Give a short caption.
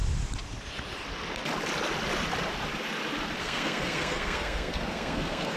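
Sea water rushing and splashing along a sailing yacht's hull as it runs fast through rough, breaking waves, with wind buffeting the microphone.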